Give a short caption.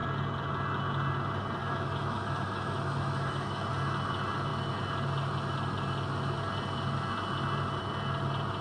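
Sound decoder of a Brawa HO-scale Gravita diesel locomotive model playing a steady diesel engine idle through the model's small speaker.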